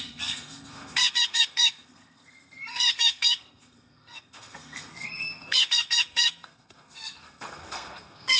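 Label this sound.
parrot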